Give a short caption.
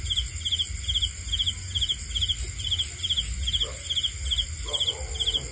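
Night insects chirping: a high chirp repeated at an even, steady rhythm over a continuous high-pitched insect trill.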